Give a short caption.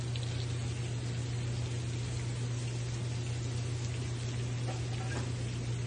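Seafood and vegetables sizzling in a frying pan over a gas burner, under a steady low hum.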